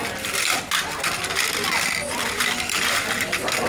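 Pin-back button badges clicking and clattering against each other as a hand sifts through a pile of them, with voices in the background.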